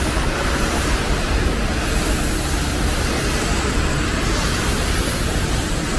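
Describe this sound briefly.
Steady city street ambience dominated by a low rumble of road traffic.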